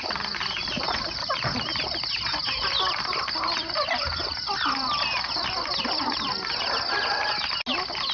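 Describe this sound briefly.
A flock of young chickens clucking and peeping while they feed, over a steady high-pitched drone.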